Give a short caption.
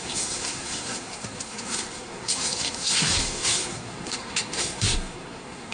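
Handling noise as sarees and blouse pieces are moved and unfolded.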